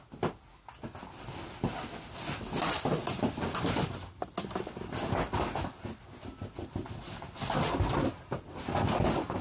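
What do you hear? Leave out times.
A dog and a rooster scuffling on a leather sofa.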